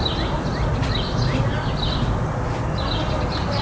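Small birds chirping in short repeated bursts, several a second with brief pauses, over a faint low outdoor rumble.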